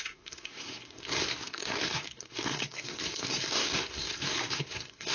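Grey plastic postal mailer bag being torn open and crumpled by hand: irregular crinkling and rustling with short tearing rips.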